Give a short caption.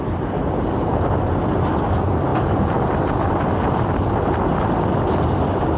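Kondaa, an Intamin mega roller coaster, climbing its lift hill.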